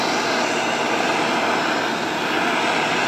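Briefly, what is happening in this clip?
Handheld gas torch on an extension hose, its flame burning with a steady hiss as it is swept back and forth across pine boards to scorch the wood.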